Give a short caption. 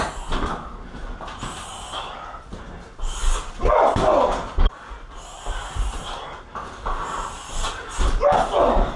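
Kicks and punches thudding into a 60 kg heavy bag, with short sharp grunts on the strikes.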